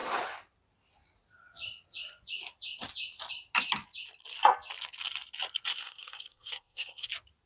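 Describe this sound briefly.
Thin plastic wrappers crinkling and rustling in a string of quick, irregular crackles as pieces of candy are wrapped by hand and the ends twisted shut. A bird chirps in short, quickly repeated notes a couple of times.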